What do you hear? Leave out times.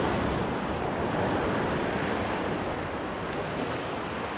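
Sea surf washing and breaking against coastal rocks in a steady rush of noise.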